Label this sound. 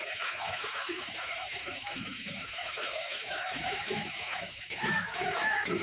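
frying food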